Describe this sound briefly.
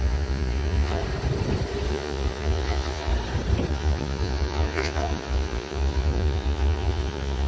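Diesel engines of two crawler excavators, a Volvo and a Caterpillar 320D, running steadily as they dig, a low hum with a few faint knocks from the work.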